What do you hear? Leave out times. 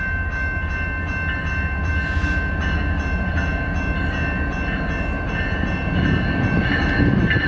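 Canadian National diesel locomotive approaching.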